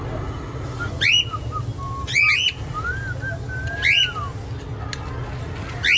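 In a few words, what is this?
cockatiel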